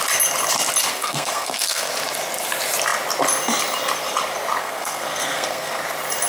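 Small dog eating from a white ceramic bowl: irregular crunches and clicks of chewing and of muzzle and food against the bowl.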